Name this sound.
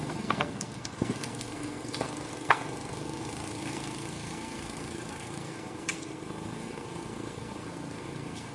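engine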